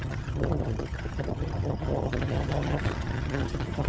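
Mountain bike riding fast down a rough trail: wind buffeting the microphone as a steady low rumble, with tyres rolling over rocky ground and many small rattles and clicks from the bike.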